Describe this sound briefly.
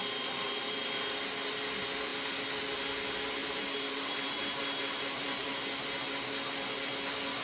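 Personal bullet-style blender motor running at high speed, blending chopped seasonings and olive oil.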